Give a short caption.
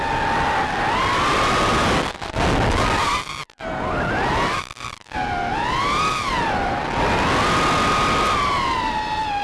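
Whine of a 4-inch FPV racing quadcopter's Cobra 2206 2100kv brushless motors and HQ 4040 tri-blade props, heard from the onboard camera, gliding up and down in pitch with the throttle.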